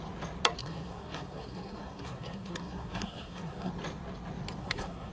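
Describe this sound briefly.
Wrench tightening a fuel-line bleed fitting on an Isuzu 4HF1 diesel engine after bleeding air from the fuel system: a few scattered metal clicks.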